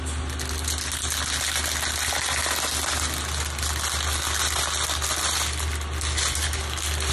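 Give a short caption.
Clear plastic packaging crinkling as it is handled and opened by hand.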